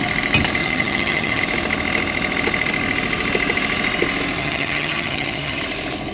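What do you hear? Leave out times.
Onan CMQD7500 7,500-watt diesel generator running steadily, with a steady high whine over the engine sound.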